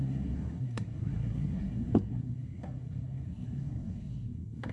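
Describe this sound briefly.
A motor vehicle engine runs steadily, its low hum fading slightly. Over it come a few sharp clanks of a frying pan against a portable gas stove's grate.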